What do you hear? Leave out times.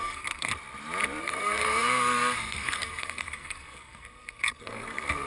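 KTM dirt bike engine revving up and down under hard riding.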